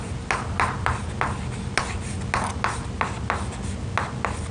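Chalk on a chalkboard as capital letters are written, a sharp tap with each stroke, about two or three a second at an uneven pace.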